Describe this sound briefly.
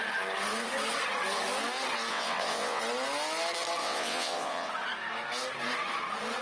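Drift cars sliding around the course in tandem.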